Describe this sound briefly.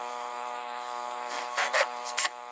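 A portable generator hums steadily, with several short bursts of a drill driver driving screws through plywood siding into 2x4 framing.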